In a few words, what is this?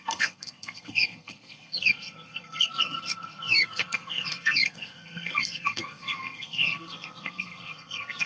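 chicken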